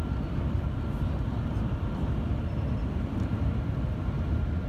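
Steady deep rumble of cabin noise inside the Shanghai Maglev train running at speed.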